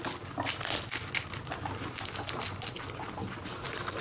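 Guinea pigs munching crisp lettuce: a quick, irregular run of small crunches and crackles as they bite and tear the leaves.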